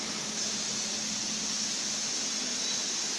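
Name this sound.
workshop machinery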